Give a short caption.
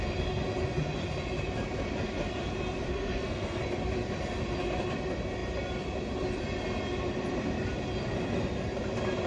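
Freight train of coal gondola cars rolling past close by: a steady rumble and clatter of steel wheels on the rails, with thin steady squealing tones from the wheels over it.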